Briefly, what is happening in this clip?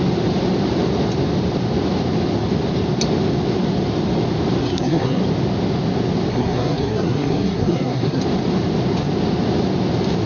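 Airliner cabin noise in flight: a steady, even low noise of the engines and airflow heard from a window seat.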